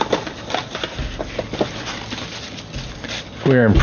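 Clear plastic wrapping crinkling and crackling faintly in scattered bursts as it is pulled off a sealed trading-card box. A man's voice starts near the end.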